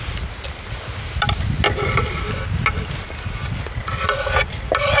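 Scattered small clicks and taps of dried juniper berries and spices being handled on a wooden board and against a glass jar. About four seconds in comes a quicker run of knife taps and scrapes on the board as the berries are crushed with the blade.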